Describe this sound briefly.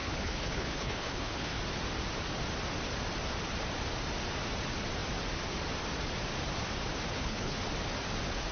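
Steady white noise for sleep: an even, unchanging hiss with no rises, falls or breaks.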